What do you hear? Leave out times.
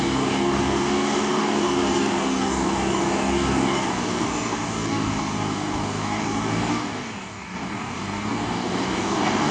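Backhoe loader's diesel engine running hard as it works its front bucket.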